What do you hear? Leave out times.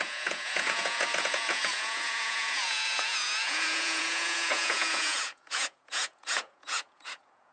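Cordless drill driving a screw into steel roof panelling.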